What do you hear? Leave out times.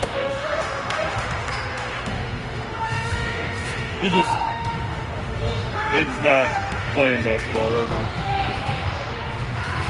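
A basketball bouncing on a hardwood gym floor during play, with the voices of players and spectators in a large indoor hall. A few short high squeaks come at intervals.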